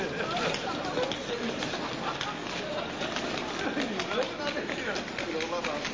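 A group of people talking over one another at close range, several voices at once, with scattered sharp clicks and knocks among them.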